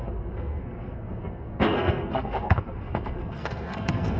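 Basketballs bouncing on an asphalt court, a few sharp thuds, most of them in the last second or so, over a steady low rumble.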